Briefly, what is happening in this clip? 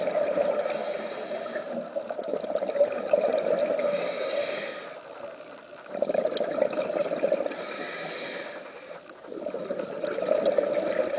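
Scuba diver breathing through a regulator, heard underwater.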